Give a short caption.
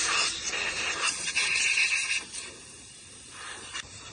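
Compressed-air blow gun on a coiled air hose hissing in blasts as it blows loose debris out of an RV refrigerator's rear compartment.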